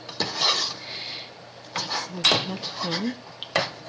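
Wooden spoon stirring a thick, sticky dough in a Cuisinart saucepan, scraping around the pan with a few sharp knocks against its side, the loudest about two and a half seconds in.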